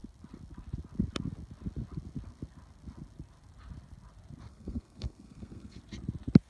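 Haflinger horse working her lips and mouth, making a run of short, irregular low mouth sounds with a few sharp clicks, one about a second in and a louder one near the end.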